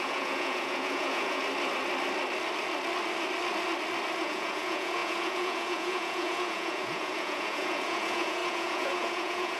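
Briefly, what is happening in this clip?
Wisconsin THD engine being turned over by its electric starter.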